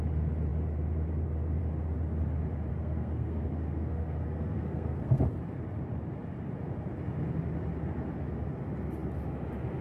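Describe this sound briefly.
Steady engine and road drone of a moving car, heard from inside the cabin.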